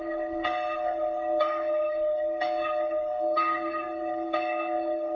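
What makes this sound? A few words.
church bell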